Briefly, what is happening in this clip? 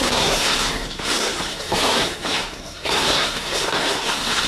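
Fabric rustling and rubbing in a few bursts as a folded cool bag is stuffed into the fabric side pouch of a folding wagon.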